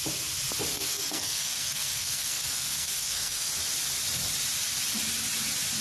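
Raw chicken breast strips sizzling on a hot electric griddle plate, a steady hiss.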